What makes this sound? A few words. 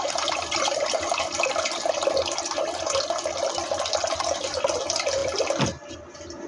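pouring water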